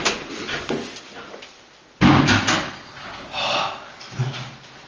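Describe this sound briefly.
Doors being opened and shut: a few short clicks.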